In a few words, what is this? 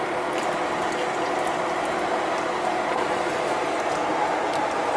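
spatula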